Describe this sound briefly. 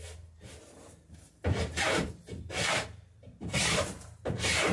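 Hand plane shaving the edge of a wooden plank to bevel it.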